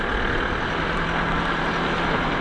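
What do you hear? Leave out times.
A vehicle engine running, a steady hum over outdoor noise.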